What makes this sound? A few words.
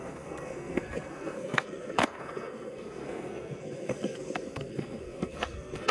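skateboard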